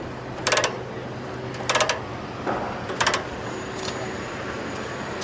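Steel tie-down chains and a chain tightener clinking and rattling in three short bursts and a few fainter clicks, over a truck engine idling steadily.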